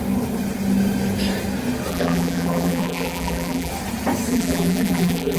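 Low steady hum and faint hiss of a covered pot of goat meat cooking slowly over a gas burner, with two faint clicks, about one and a half and three and a half seconds in.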